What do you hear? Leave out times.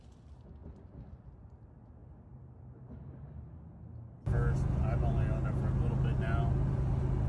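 Cab interior of a 1973 pickup truck cruising at highway speed, about 70 mph.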